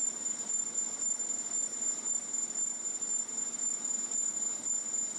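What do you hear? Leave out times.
Metal lathe running in reverse while a woodruff key cutter, used as a turning tool, cuts behind the flange of a turbocharger housing, giving a high-pitched squeal over the machine noise.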